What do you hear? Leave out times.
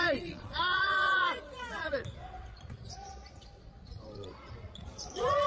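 A basketball being dribbled and bouncing on a hardwood gym floor during play, with sneakers squeaking on the court.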